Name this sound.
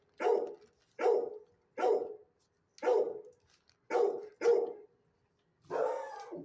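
dog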